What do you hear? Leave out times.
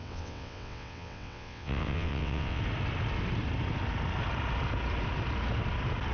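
Yamaha Grand Filano scooter being ridden on the road: steady engine and road noise, heavy in the low end.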